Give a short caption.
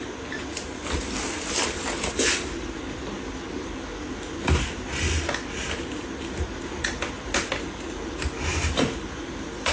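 Small screwdriver work on a laptop's metal bottom cover.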